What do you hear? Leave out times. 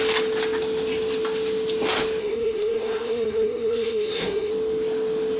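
Sparkling water poured into a plastic bowl of flour and fizzing.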